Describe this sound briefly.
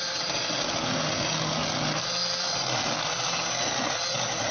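Old Pampered Chef immersion blender running steadily in a pot of thick roasted red pepper soup, puréeing the cooked peppers and onion smooth.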